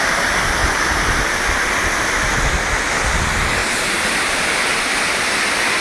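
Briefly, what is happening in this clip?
Waterfall pouring into a rocky pool: a steady rush of falling water throughout, with a few short low rumbles on the phone's microphone.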